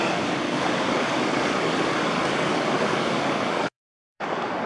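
Steady, even rushing noise with no distinct sounds in it. It breaks off into half a second of complete silence about four seconds in, then resumes.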